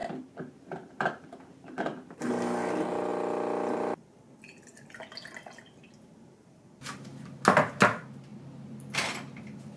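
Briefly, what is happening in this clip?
Coffee-making clatter: a run of clinks and taps of metal and glass as ground coffee goes into an espresso portafilter.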